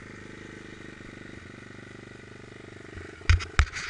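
Stomp pit bike's small single-cylinder four-stroke engine idling steadily, with two loud short thumps near the end.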